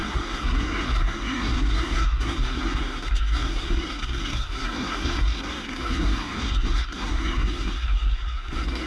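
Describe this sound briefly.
Dirt bike engine revving up and falling back over and over as the bike is ridden over rough trail, with a steady low wind rumble on the microphone.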